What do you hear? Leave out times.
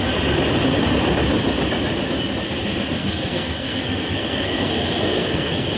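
CSX freight train of tank cars and covered hoppers rolling past close by: steel wheels rumbling and clacking over the rails.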